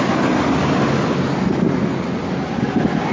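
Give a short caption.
Wind buffeting the microphone in irregular low gusts, over a steady rush of street traffic.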